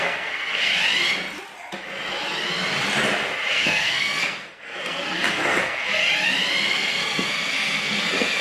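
Toy remote-control Nissan GT-R's small electric motor and gears whining as it drives, the pitch rising and falling as it speeds up and slows. It dips twice, then holds steady over the last few seconds.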